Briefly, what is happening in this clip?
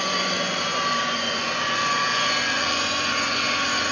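Thor valve grinding machine running, its wheel grinding the tip of a valve stem as it is fed in about a thousandth of an inch at a time.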